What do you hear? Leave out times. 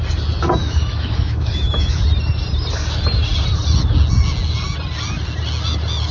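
A flock of seagulls calling continuously at a distance, gathered over a shoal of feeding fish, over a steady low hum from the boat's outboard motor.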